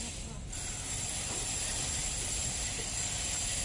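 Wind buffeting the phone's microphone in open air: an uneven low rumble under a constant hiss, with faint voices in the background.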